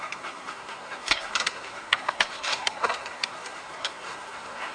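Dog panting in short, irregular breaths.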